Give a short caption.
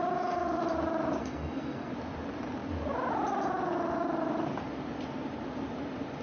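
Domestic cat purring loudly while being stroked on a lap, a sign of contentment.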